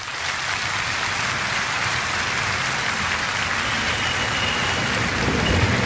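A steady, even hiss like falling rain, fading in over the first half second, with low sound building slightly near the end.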